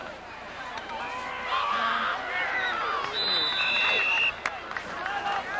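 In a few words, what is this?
crowd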